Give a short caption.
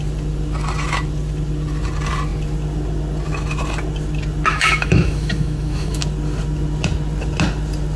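Hand-crank can opener cutting around a steel can lid.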